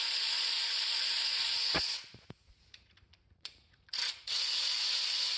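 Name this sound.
power tool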